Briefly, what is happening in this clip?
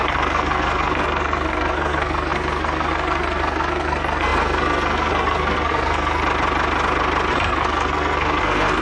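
Tractor engine running steadily with a fast, even knock.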